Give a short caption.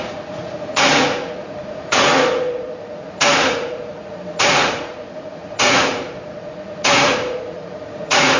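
Steel hammer striking stud-welded shear connectors and pins on a steel plate, bending them over to test the welds.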